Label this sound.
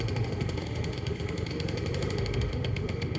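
boat motor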